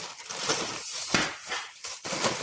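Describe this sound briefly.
Clear plastic bag crinkling and rustling in dense, irregular crackles as clothes are handled and stuffed into it.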